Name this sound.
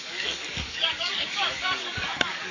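football players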